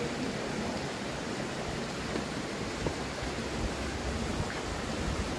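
Steady, even rush of a waterfall, about 7.5 m of water falling into a pool, with no other sound standing out.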